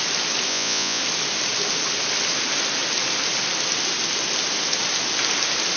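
Artificial rain from the Rain Room installation falling steadily onto a wet tiled floor: an even, unbroken hiss of pouring water.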